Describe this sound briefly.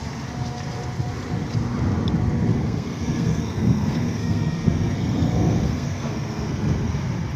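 Liebherr reach stacker's diesel engine running, its pitch rising and falling as the machine drives and lifts a loaded container on its boom.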